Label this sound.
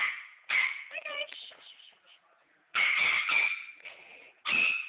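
dog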